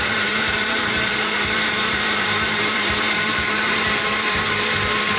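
Electric mixer grinder with a stainless-steel jar running steadily at full speed, grinding soaked raw rice with coconut milk and cooked rice into a smooth batter.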